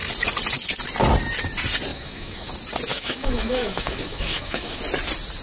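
Steady high insect chirring from the surrounding vegetation, with a few soft thumps and rustles of footsteps and handling, the loudest about three seconds in.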